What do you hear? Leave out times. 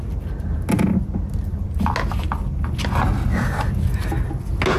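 Small hand tools clicking and tapping against metal engine parts while T20 Torx screws are undone.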